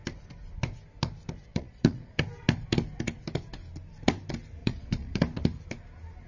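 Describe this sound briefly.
Hands patting and pressing fresh cow dung into a plate mould.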